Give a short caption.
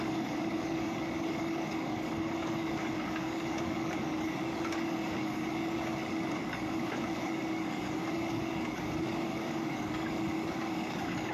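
JCB 3DX backhoe loader's diesel engine running steadily under load as the backhoe arm digs and moves soil, a constant hum with a strong steady tone.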